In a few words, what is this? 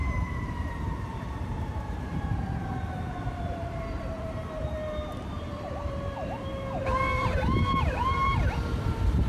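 siren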